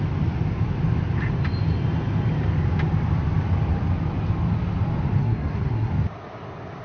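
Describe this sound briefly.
Steady low rumble of street traffic, with a few faint clicks.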